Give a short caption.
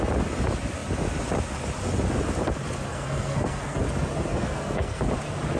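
A jeep on the move: the engine runs steadily under wind noise on the microphone, with frequent short rattles and knocks throughout.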